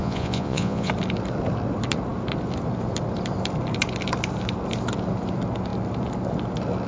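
A cat crunching dry kibble: irregular, sharp little crunches as it chews, over a steady low hum.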